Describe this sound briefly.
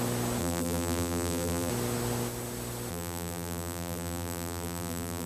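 Steady electrical mains hum with faint tape hiss from an old videotape recording, with no commentary.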